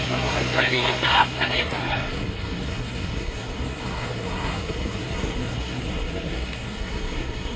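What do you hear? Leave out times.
Single-engine light aircraft's engine and propeller running steadily, heard from inside the cabin with a constant rush of air.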